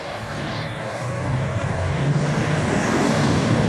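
Low engine rumble of a passing vehicle, growing steadily louder.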